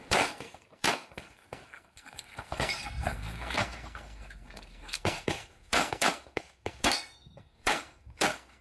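Pistol shots fired during a practical shooting stage: about a dozen sharp cracks, a few spread out at first, then several quick pairs of shots about a third of a second apart.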